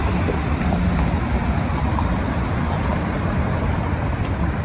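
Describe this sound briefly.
Steady road traffic noise: cars driving past on a busy road, a constant low rumble with no single passing vehicle standing out.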